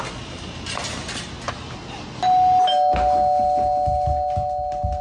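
Two-tone ding-dong doorbell chime about two seconds in: a higher note, then a lower one about half a second later. Both notes hold and fade slowly for nearly three seconds before cutting off. A thump and a few dull thuds sound under the chime.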